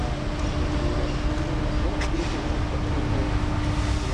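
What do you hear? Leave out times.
Steady low rumble of a vehicle running nearby.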